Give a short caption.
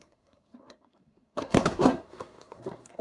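Cardboard box being cut and torn open by hand, with crinkling of its packing.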